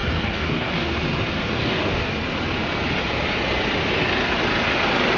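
Steady city traffic noise, mainly a double-decker bus's engine running just ahead.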